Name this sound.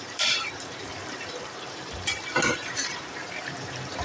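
pot stirring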